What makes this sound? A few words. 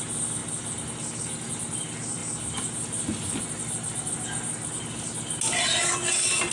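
frying pan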